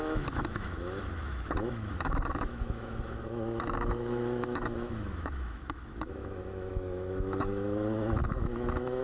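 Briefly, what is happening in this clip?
Kawasaki Z900's inline-four engine through an Akrapovic exhaust, under way at speed.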